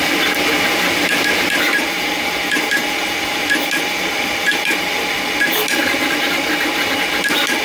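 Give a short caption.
Artillery Genius Pro FDM 3D printer printing at 90 mm/s: its stepper motors hum and whine in shifting tones over a steady fan hiss.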